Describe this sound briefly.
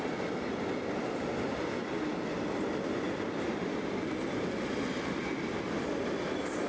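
Container wagons of a freight train rolling past close by: a steady loud rumble and clatter of steel wheels on the rails.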